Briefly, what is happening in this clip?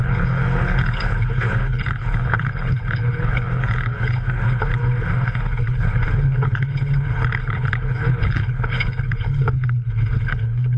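Toyota Yaris race car's engine running hard, heard inside the cabin.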